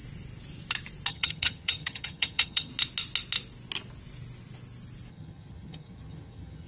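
A quick run of about fifteen sharp metallic clicks, about six a second, from hands working a motorcycle carburettor and screwdriver during disassembly. They start about half a second in and stop about three and a half seconds in, over a steady high hiss.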